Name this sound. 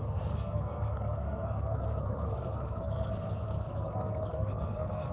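songbird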